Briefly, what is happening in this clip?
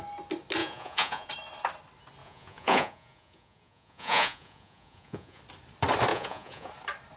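Hand tools clicking and knocking against a small engine's centrifugal clutch as it is worked off the shaft.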